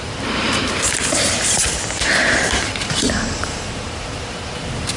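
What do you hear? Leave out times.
Tarot cards being drawn from the deck and laid out on a wooden table: faint rustling and sliding of card stock, with a few light, sharp taps as cards are set down.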